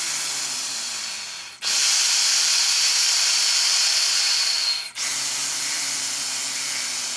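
Long, slow breaths drawn in and blown out in turn through the narrow straw of a Breath Builder breathing trainer: three breaths in all, each a hiss of rushing air a few seconds long, with the middle one the loudest. This is the long-tone breathing exercise for building wind players' air support.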